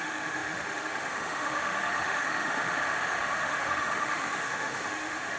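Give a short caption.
Overhauled thread rolling machine running empty, with no workpiece between the dies: a steady mechanical hum from its drive and hydraulic unit.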